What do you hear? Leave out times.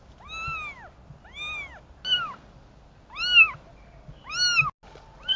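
Young kittens mewing over and over: short, high-pitched mews that rise and fall in pitch, sometimes overlapping from more than one kitten.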